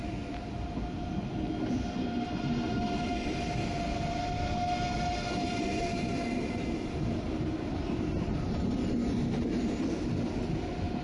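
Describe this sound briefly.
ICE 3M (class 406) electric high-speed train pulling out and gathering speed: rolling rumble with a steady electric whine from the drive, growing louder as it accelerates.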